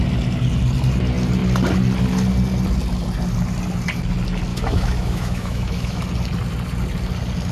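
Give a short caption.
Octopus aerator, a multi-outlet pond air pump, humming steadily while air bubbles up through the pond water.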